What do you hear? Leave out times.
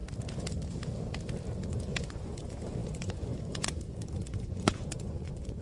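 Wood fire burning in a fireplace: a steady low rumble of flames with scattered crackles and pops.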